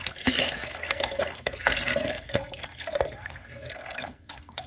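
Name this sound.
liquid pouring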